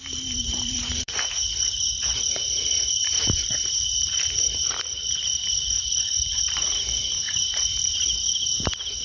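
Crickets chirring steadily in a high, fast trill. A low steady hum cuts off suddenly just before one and a half seconds in, and a couple of short knocks come about three and a half seconds in and near the end.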